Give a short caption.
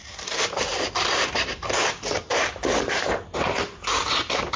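Scissors cutting through a printed paper pattern sheet: long runs of quick snips broken by a few brief pauses.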